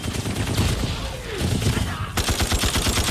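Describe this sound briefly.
Battle gunfire.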